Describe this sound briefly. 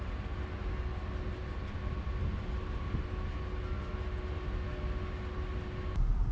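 A van running on the road: a steady low rumble with a faint constant whine.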